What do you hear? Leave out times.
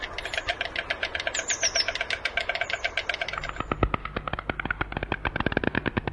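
White storks clattering their bills: a long, rapid rattle of clicks.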